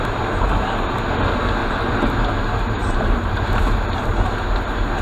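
Steady road and engine noise inside a moving car's cabin, picked up by a dashcam.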